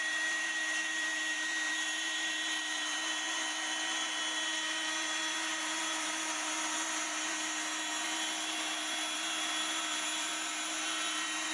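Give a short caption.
CNC router spindle with its cutter routing curved grooves in a wooden sheet: a steady whine of several held tones over the noise of the cut.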